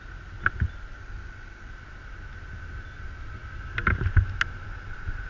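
A low steady rumble with a thin steady whine above it, and a few sharp knocks: one about half a second in and a quick cluster between three and a half and four and a half seconds in.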